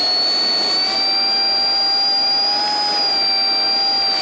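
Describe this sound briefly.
1948 Ford F5 bus driving down the road, heard as a steady high whine over a lower tone.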